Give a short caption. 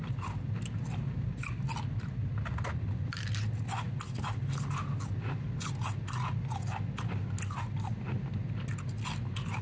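Powdery ice crunching and crackling as gloved hands squeeze and press a mound of it, in many small irregular crunches. A steady low hum runs underneath.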